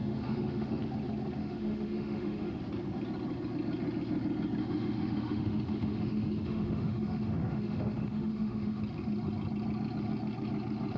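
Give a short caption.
Chevrolet Camaro IROC-Z's V8 engine idling steadily.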